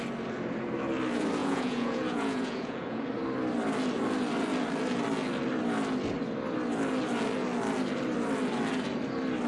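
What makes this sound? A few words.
race car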